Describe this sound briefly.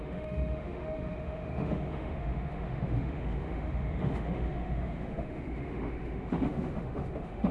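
Meitetsu 1000 series 'Panorama Super' limited-express train running, heard from on board: a steady rumble of wheels on rail with regular clatter over the rail joints.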